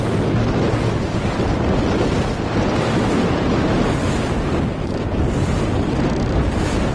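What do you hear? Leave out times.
Wind buffeting the microphone over rushing water and breaking chop, with a low, steady engine hum underneath from the motorboat carrying the camera.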